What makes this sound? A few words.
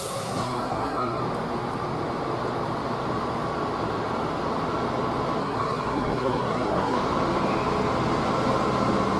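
diesel locomotive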